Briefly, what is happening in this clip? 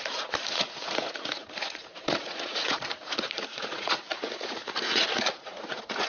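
Plastic packaging crinkling and rustling in irregular bursts of sharp crackles as a parcel is unwrapped by hand.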